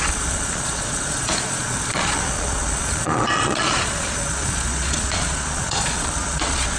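A metal spoon stirring broth in a metal pot, clinking against the pot's side every second or so, with a louder clatter of knocks and a brief metallic ring about halfway through. A low steady hum runs underneath.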